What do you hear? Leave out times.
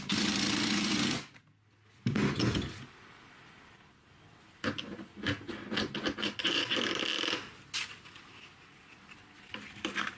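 Metal parts being handled and fitted together as a homemade steel-tube belt-sander arm goes onto an angle grinder: scattered clicks and knocks with bursts of scraping and rubbing, and no motor running.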